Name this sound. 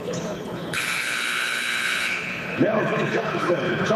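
buzzer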